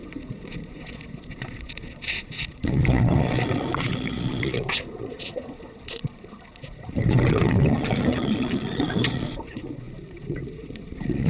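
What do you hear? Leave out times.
Underwater sound picked up by a diver's camera.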